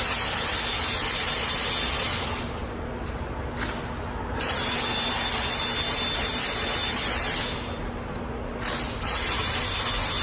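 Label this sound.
electric ratchet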